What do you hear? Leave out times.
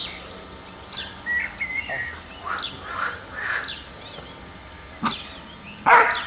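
Birds chirping and singing throughout.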